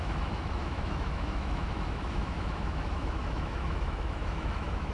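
Diesel engines of a heavily loaded 12-wheel Ashok Leyland lorry working slowly through a hairpin bend and of a bus pulling past close by: a steady low rumble.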